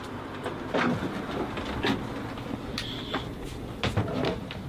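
Footfalls and knocks on a sailing yacht's companionway stairs while going below deck, about one a second, the loudest about a second and two seconds in.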